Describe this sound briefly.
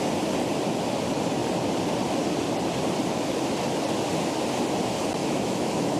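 Ocean waves breaking on a beach.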